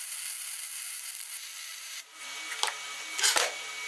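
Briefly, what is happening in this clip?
MIG welder welding steel plate and tube.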